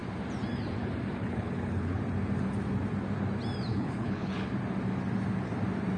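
Steady low rumble of road traffic, with a bird giving short high chirps three times.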